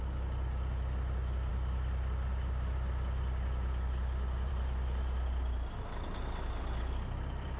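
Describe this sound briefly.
1989 Peterbilt 379 truck tractor's diesel engine idling steadily with a deep, even rumble.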